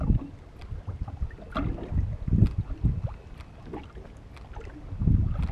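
Water slapping against a small fishing boat's hull in irregular surges, with wind rumbling on the microphone. A few light, sharp clicks come at scattered moments.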